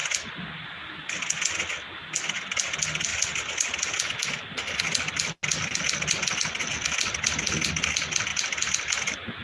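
Typewriter keys clicking in quick runs of several strikes a second, with short pauses between the runs. The sound cuts out for an instant a little past the middle.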